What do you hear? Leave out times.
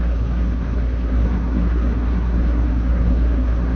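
Fishing boat's engine running steadily under way, a low, even drone.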